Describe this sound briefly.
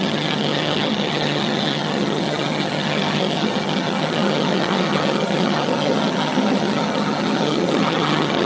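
Pressure washer running steadily while a rotary surface cleaner's spinning jets spray water onto concrete.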